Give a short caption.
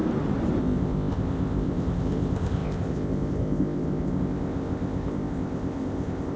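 Gusty wind buffeting the microphone.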